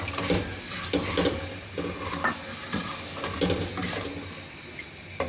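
A ladle stirring milk in a metal cooking pot, with repeated short scrapes and taps against the pot's sides and bottom.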